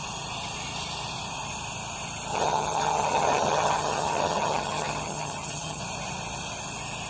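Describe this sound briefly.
Pressure washer gun spraying a water jet onto house siding and gutters.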